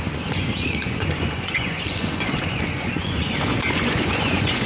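Birds chirping faintly over a low, steady outdoor background, with a few sharp pops from a campfire, one about one and a half seconds in and a louder one about three and a half seconds in.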